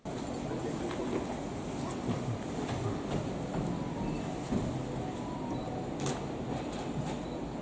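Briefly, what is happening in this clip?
Steady low room noise of a large hall, with a few scattered sharp clicks.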